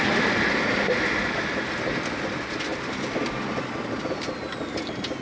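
Rally car heard from inside the cabin, off the throttle and slowing into a hairpin: the engine and road noise die away steadily, with a faint whine falling in pitch and a few light clicks.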